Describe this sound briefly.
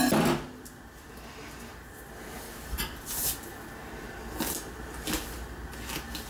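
A knife and a rabbit carcass knocking and scraping against a stainless steel sink draining board: scattered clicks and clanks.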